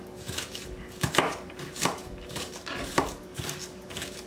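Kitchen knife finely dicing onion on a plastic cutting board: the blade knocks against the board in uneven strokes, about one or two a second.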